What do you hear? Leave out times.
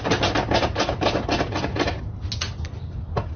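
Clicking and rattling from the front belt cover of a Toro Recycler 22 mower as it is worked loose by hand.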